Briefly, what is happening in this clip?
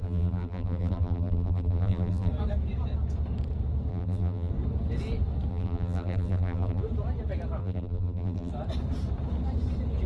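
Steady low rumble of a moving bus heard from inside the cabin.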